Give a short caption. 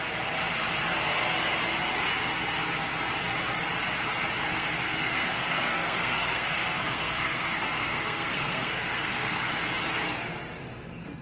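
Hand-held electric hair dryer blowing air.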